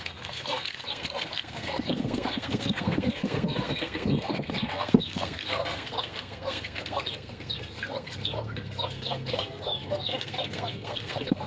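Puppies feeding together at one dish, eating noisily, with a constant run of short, high, falling peeps over the top; a louder, lower, rougher stretch comes about two to five and a half seconds in.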